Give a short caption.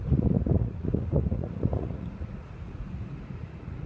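Jet airliner passing low over the airfield: a whine rises in pitch.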